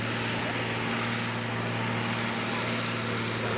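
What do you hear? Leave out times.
Farm tractor's diesel engine running hard at a steady, high pitch as it pulls a weight sled in a tractor pull.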